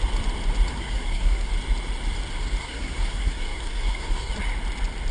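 Ocean surf washing and breaking, with wind rumbling and buffeting on the microphone.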